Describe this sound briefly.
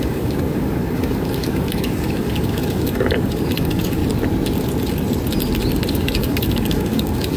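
Red squirrel chewing and nibbling pine nuts up close: an irregular run of small crunching clicks over a steady low rumble.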